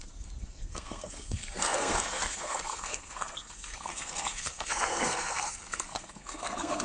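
Muddy pond water scooped with a pot and thrown over a mud bund, splashing several times, about every second or two, as a drained fish pond section is bailed out.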